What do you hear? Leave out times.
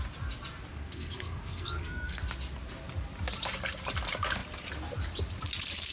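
Water being scooped from a tub with a plastic container and poured over a dog, splashing and dripping.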